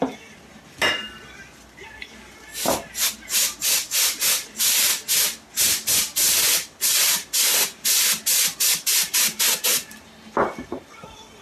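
Compressed air fired in short bursts through a thin straw nozzle to push wet alcohol ink across a canvas: about twenty quick hissing blasts, some three a second, for about seven seconds. A few light knocks come before and after as the can is picked up and set down.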